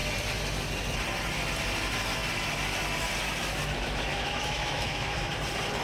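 Old-style sawmill with a large circular blade sawing a log on a moving carriage: a steady, loud cutting noise over the low hum of the belt-driven machinery. About three and a half seconds in, the cut finishes and the high hiss of blade in wood falls away while the machinery keeps running.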